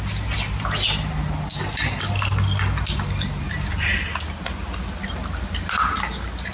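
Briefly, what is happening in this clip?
Scattered light taps and clicks of small dogs moving about on a tile floor, one of them in dog boots, over a low steady hum.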